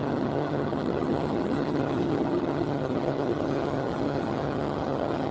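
Double-stack intermodal freight train passing, its container cars rolling by with the steady noise of steel wheels on rail.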